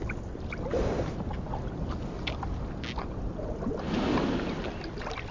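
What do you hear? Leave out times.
A Namib wild horse drinking at a water trough, its muzzle in the water.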